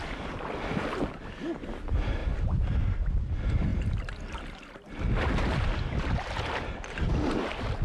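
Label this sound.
wind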